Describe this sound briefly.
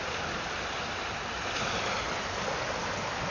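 Steady seaside wash of small waves, with wind buffeting the microphone.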